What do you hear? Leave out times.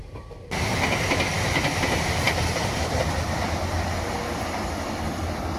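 Madrid Metro series 6000 electric trains running past on the rails with wheel clatter, mixed with motorway traffic.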